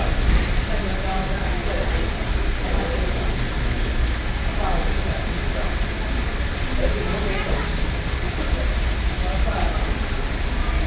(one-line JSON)
{"title": "Toucheng Station, Taiwan - On the platform", "date": "2013-11-07 14:59:00", "description": "On the platform waiting for the train, Station broadcast messages, Train station, Binaural recordings, Zoom H4n+ Soundman OKM II", "latitude": "24.86", "longitude": "121.82", "altitude": "8", "timezone": "Asia/Taipei"}